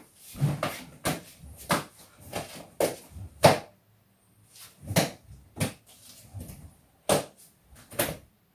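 Nunchaku swung through a kata: a quick series of short, sharp swishes and knocks as the sticks are whipped round and caught, about a dozen in all, the loudest just before three and a half seconds in.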